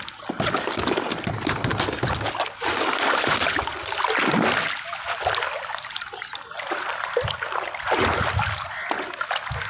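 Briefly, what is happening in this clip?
Wet monofilament fishing net being hauled out of lake water hand over hand, with uneven splashing and dripping as the mesh comes over the side of the boat.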